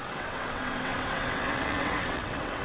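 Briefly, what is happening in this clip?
Honda Shine 125's single-cylinder engine running as the motorcycle is ridden, under a loud rushing noise that slowly fades.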